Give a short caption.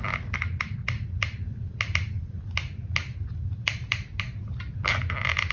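Hands working with paper craft pieces: irregular light clicks and taps with short bursts of paper rustling, over a low steady hum.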